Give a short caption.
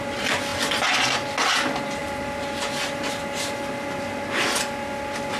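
Butter being cut off a foil-wrapped block and dropped in pieces into a bowl of sugar: a few short foil rustles and soft taps, spread out, over a faint steady hum.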